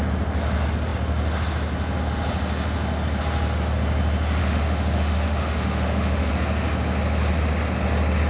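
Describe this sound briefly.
Deep, steady rumble of a large container ship's engines and machinery as it passes close by, with a steady hum in it and some wind noise on the microphone.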